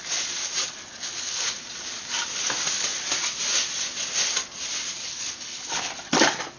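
Clear plastic bag crinkling and rustling in the hands as a small speaker is unwrapped, with cardboard box flaps being handled. There is a louder burst of handling a little after seven seconds.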